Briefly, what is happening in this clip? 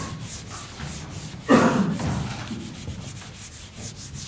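Whiteboard eraser rubbing across the board in repeated back-and-forth strokes.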